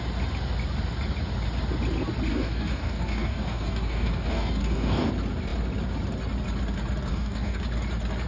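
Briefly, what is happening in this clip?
Classic cars' engines running as they drive slowly past in a parade, a steady deep rumble throughout.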